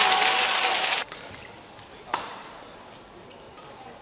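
Cheering and clapping in an indoor badminton hall, stopping abruptly about a second in. Then one sharp racket strike on a shuttlecock, as a rally starts, a little past halfway.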